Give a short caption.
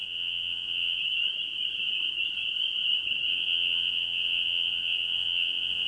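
A dense chorus of spring peepers, so many frogs calling at once that their high peeps merge into one steady, shrill ring, really loud.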